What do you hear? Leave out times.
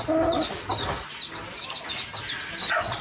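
Domestic chickens.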